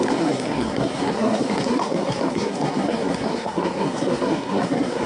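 Hoofbeats of a ridden horse moving briskly along a sandy forest track, heard from the saddle: a steady rushing noise with many small clicks and knocks through it.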